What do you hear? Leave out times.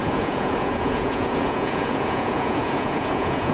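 Tobu 5700 series electric train running at a steady speed, heard from inside the front car: a steady hum from the motors with a few held tones over the running noise. Now and then the wheels click over rail joints.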